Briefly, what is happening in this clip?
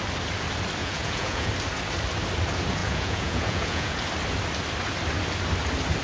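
Thunderstorm.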